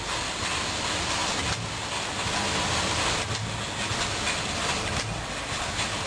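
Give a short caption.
ITRA BVM Compacta 7522 film overwrapping and shrink-packaging machine running: a steady mechanical hum and hiss.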